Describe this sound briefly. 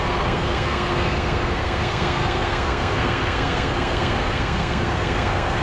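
Steady road-traffic noise of motor scooters and cars, heard from among the moving traffic, with a heavy low rumble of engines and road noise.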